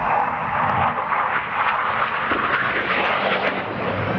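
Jet noise from a BAE Hawk T1 trainer's single Rolls-Royce Turbomeca Adour turbofan as it flies display manoeuvres overhead: a steady, dense rushing sound with no breaks.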